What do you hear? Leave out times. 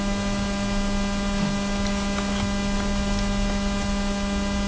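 Steady electrical mains hum in the recording.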